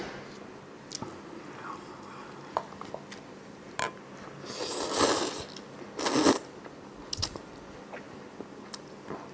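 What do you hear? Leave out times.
Close-miked eating: spicy instant noodles slurped in from chopsticks and chewed, with wet mouth clicks.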